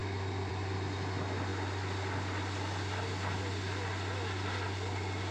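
Truck-mounted borewell drilling rig running steadily: a constant low engine and compressor hum under an even rushing hiss as compressed air blows rock cuttings and dust up out of the bore.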